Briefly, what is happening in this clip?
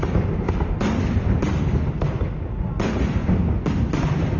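Aerial fireworks display.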